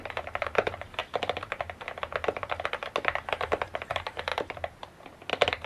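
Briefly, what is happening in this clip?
Fast typing on an SK64S 60% mechanical keyboard with lubed and filmed Gateron Optical Silver linear switches, OEM-profile keycaps, and a tape and case-foam mod, giving a clacky sound. The keystrokes run in dense runs with a few short pauses.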